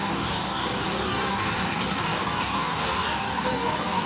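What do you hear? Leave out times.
A pack of stock cars racing on a short oval track, several engines running together in a steady, loud blend of engine and tyre noise.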